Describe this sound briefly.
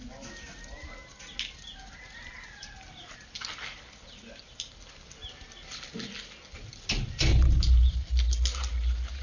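Wind buffeting the microphone in low rumbling gusts.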